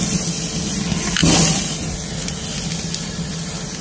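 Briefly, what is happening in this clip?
Picanha searing over open charcoal flames in a kamado grill: a steady hiss of fat sizzling and fire.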